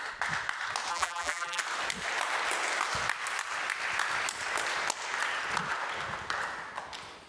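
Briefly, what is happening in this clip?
Audience applauding, many hands clapping at once.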